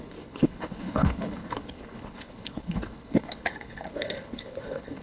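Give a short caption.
Chewing and biting of stir-fried instant noodles, with scattered wet mouth clicks and the wooden spoon scraping and tapping on the plate.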